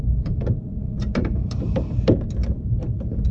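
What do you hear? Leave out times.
Irregular clicks and ticks from a hand tool turning a headlight's aiming adjuster, over a steady low hum.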